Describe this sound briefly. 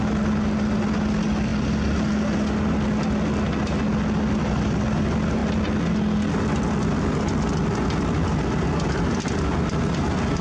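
Sakai ER501F cold milling machine at work: its diesel engine running under load with the grinding clatter of the milling drum cutting up old asphalt, a continuous loud din.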